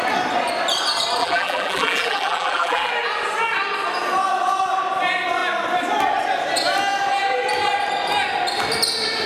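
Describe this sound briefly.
A basketball bouncing on a hardwood gym floor during play, with many voices of players and spectators echoing in a large gym.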